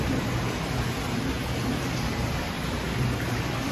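Aquarium tank's aeration and water circulation running: a steady hiss of water and bubbles with a low hum underneath.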